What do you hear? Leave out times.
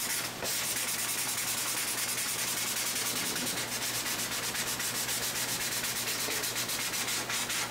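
Pencil scratching on sketchbook paper in rapid back-and-forth shading strokes, a continuous faint rasp.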